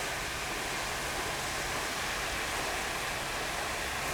Emperor Fountain ... Chatsworth House ... gravity fed fountain ... the column moves even under the slightest breeze so the plume falls on rocks at the base or open water ... or both ... lavalier mics clipped to sandwich box ... voices and background noises ...
Bakewell, UK, November 2016